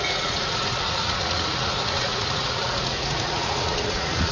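LGB G-scale model trains running on the deck layout: a steady rumble of their motors and wheels on the track.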